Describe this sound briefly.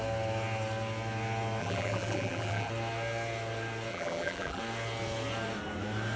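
Handheld leaf blower running at speed, a steady pitched fan whine as it blows leaves off a concrete sidewalk.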